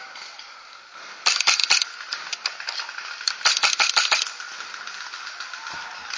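Magfed paintball marker firing: three quick shots about one and a half seconds in, then a rapid string of five or six shots a couple of seconds later.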